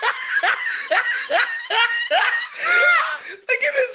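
A young woman laughing: a run of short ha-ha pulses, about two a second, then one longer, higher-pitched laugh about three seconds in.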